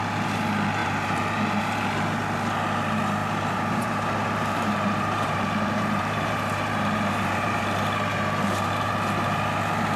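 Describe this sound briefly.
Tractor diesel engine running steadily under load, driving a rear-mounted rotavator that churns soil and crop stalks, with a steady whine over the engine note.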